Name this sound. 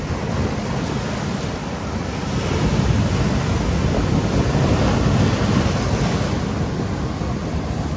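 ocean waves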